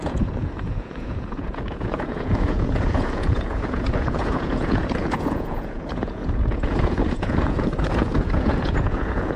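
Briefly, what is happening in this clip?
Specialized Turbo Levo electric mountain bike descending a rough, rocky trail: a constant clatter of tyres, chain and frame over stones, with many short knocks. Wind buffets the microphone.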